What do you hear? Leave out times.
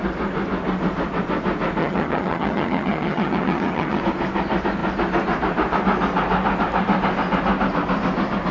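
Steam locomotive hauling a train, heard from afar: its exhaust beats come in a rapid, regular rhythm with a hiss of steam, growing louder as it approaches.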